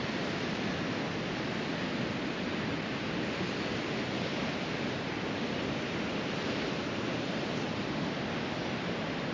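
Atlantic ocean surf washing on the shore in a steady, even rush.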